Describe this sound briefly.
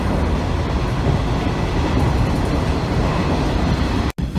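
Old JNR 455-series express-type electric train heard from inside the car while running: a steady low rumble of wheels on rail with scattered knocks.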